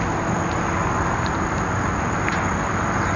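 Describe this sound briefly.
Distant powered parachute engine droning steadily overhead, under a steady high chirring of insects.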